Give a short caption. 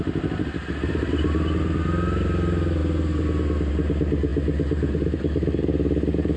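Kawasaki Ninja 250 FI's parallel-twin engine running at low road speed, its revs rising and falling as the bike is ridden.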